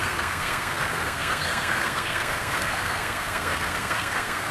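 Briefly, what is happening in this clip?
Steady rain falling on foliage, an even hiss with a fine patter of drops on wet leaves.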